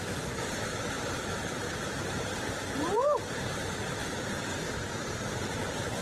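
Steady rush of a mountain creek running through a rocky canyon. About two and a half seconds in, a single short call rises in pitch and then drops off, the loudest sound here.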